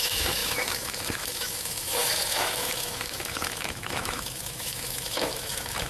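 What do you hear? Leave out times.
Fish sizzling as they are laid one by one into a hot steel pan coated with cooking spray in a smoker.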